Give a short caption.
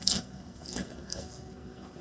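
Close-up eating sounds of rice and kochu saag eaten by hand.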